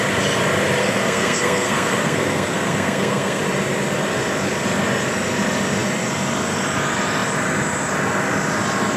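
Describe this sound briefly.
Portable electric pressure washer running steadily, its pump motor humming over the hiss of the water jet spraying into the fins of a split-AC outdoor condenser unit.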